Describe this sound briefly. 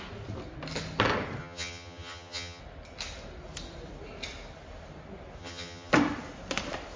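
Irregular sharp clicks and snaps of hand tools working electrical cable as the wire is cut and its insulation stripped, with the cable knocking and rustling in handling.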